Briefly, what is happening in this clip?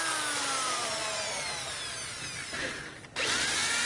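Power drill boring through a boat's wooden transom boards with a dull bit.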